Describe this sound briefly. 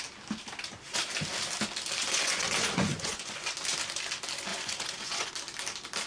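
Thin plastic bread bag crinkling and rustling as it is handled and a piece of bread is pulled out of it.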